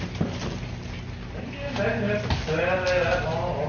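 Guinea pig calling: a wavering, bleat-like pitched call from about two seconds in until near the end, after a few faint clicks and rustles in the hay and wood shavings.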